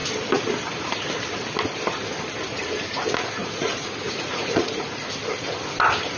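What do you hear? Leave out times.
About six light, sharp clicks and taps, unevenly spaced over a steady hiss, from handling and tapping the small parts of a diesel fuel injector nozzle to free a stuck spring shim.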